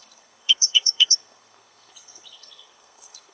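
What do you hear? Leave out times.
European goldfinch calling: short, high twittering notes in scattered bursts.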